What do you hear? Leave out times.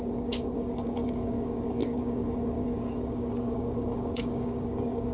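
Someone eating fried pork by hand, with scattered short crunches and mouth clicks as it is chewed. Under it runs a steady hum of a few fixed pitches.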